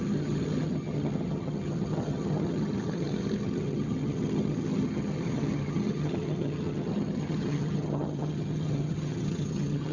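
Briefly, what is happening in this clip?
Slow-moving city road traffic heard from a vehicle in the queue: a steady low rumble of idling and creeping engines, with motorcycles running close alongside.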